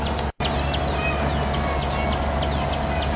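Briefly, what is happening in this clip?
Garden ambience.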